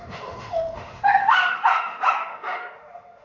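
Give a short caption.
Dog barking.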